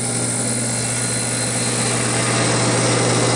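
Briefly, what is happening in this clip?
Woodworking power machines running while milling and cutting thick maple.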